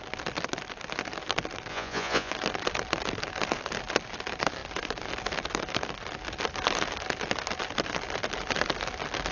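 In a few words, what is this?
rain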